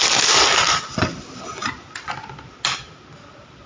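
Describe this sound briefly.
Clear plastic wrapper crinkling as it is handled and peeled off a comic book.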